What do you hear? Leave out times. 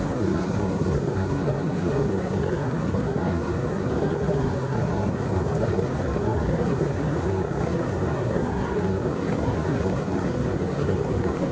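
Radial piston engines of a World War II four-engine bomber running steadily at idle while it taxis: a loud, even, deep drone with no change in pitch.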